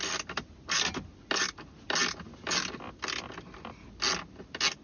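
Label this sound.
ratchet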